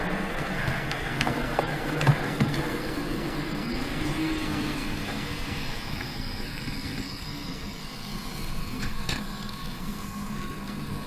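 N gauge model Class 150 diesel multiple unit running along the layout track: a steady mechanical running sound from its motor and wheels, with a few sharp clicks as it passes over rail joints and points. A thin steady whine comes in near the end.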